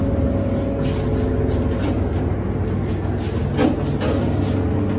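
Schindler HXPress hydraulic elevator in upward travel, heard from inside the cab: a steady hum with faint rattles, and one short knock about four seconds in.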